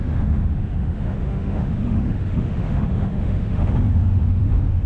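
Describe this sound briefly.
Wind rushing and buffeting the microphone of a camera mounted on a paraglider harness in flight: a strong low rumble that swells and eases with the gusts.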